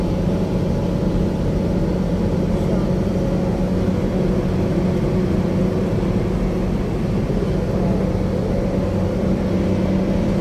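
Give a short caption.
Car driving at highway speed, heard from inside the cabin: a steady drone of engine and tyres on the road.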